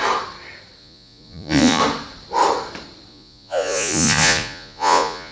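A lifter's forceful breaths and grunted exhalations during barbell thruster reps: five short hard breaths about a second apart, two of them falling grunts.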